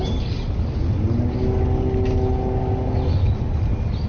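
Short bird chirps over a low, steady rumble, with a steady hum that starts about a second in and stops a little past three seconds.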